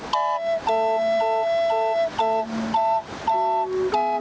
an unauthorized organ grinder played at the edge of the christmas market (pcm recorder olympus ls5)